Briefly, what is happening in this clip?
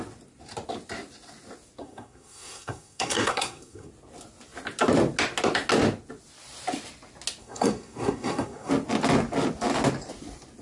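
Plastic intake hoses and air-duct parts in a car's engine bay being worked loose and handled with a screwdriver, engine off: scattered clicks and light knocks.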